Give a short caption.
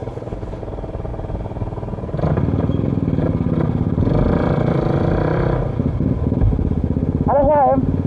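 Motorcycle engine running on the move.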